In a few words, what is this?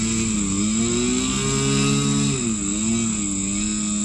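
model airplane engine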